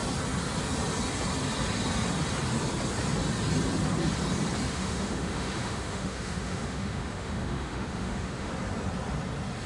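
Heritage railway passenger coaches rolling past close by, a steady rumble of wheels on the rails that slowly eases.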